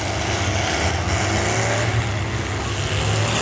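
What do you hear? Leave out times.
Demolition derby cars' engines running hard together under a steady drone, revved up and down over and over, with a few sharp bangs as the cars crash into one another.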